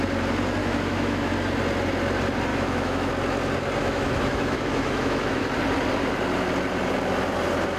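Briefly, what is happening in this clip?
Heavy vehicle engine idling steadily.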